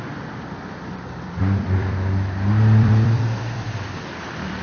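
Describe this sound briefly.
Steady road and wind noise of a moving vehicle.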